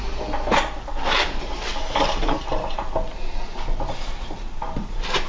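Light metallic clinks and knocks, irregular, as a steel wheel hub and half-inch wheel stud are handled and set on steel packers under a hydraulic bench press, with a steady low hum underneath. The sound cuts off abruptly near the end.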